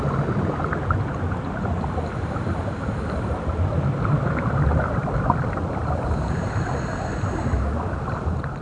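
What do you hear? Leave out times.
A steady low rushing noise with scattered faint clicks, like a water ambience.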